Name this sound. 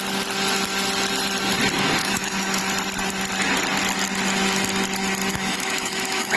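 welding arc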